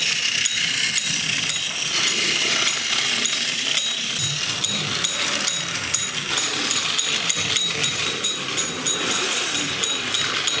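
Battery-powered Plarail toy train running on plastic track, its small motor and gears making a steady whirring rattle. Over it a quick, regular ting: the bell of the towed Tekoro de Chirin push-along Percy, which rings as its wheels turn.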